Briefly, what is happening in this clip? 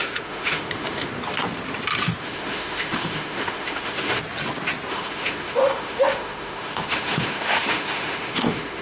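Ferrets chewing and tearing at a young rabbit carcass.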